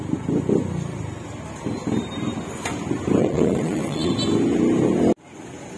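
Motorbike engines running close by in street traffic, a low pulsing engine sound that grows louder past halfway and cuts off abruptly near the end.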